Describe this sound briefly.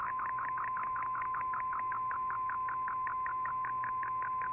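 MFSK digital-mode data broadcast heard through a shortwave receiver in AM.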